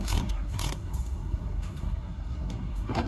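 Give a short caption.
Ratchet chain binder being cranked to tighten a load chain.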